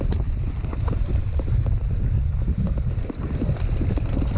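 Mountain bike descending a rough dirt trail: heavy wind buffeting on the camera's microphone over the rumble of tyres on the ground, with frequent small clicks and knocks as the bike rattles over the bumps.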